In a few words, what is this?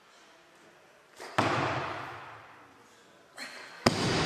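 barbell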